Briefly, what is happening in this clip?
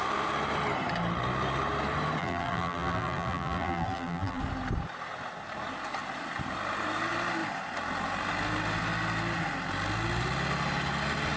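Kubota M6040SU tractor's four-cylinder diesel engine running under load as it pulls a rotary tiller through wet soil, its pitch rising and falling with the load.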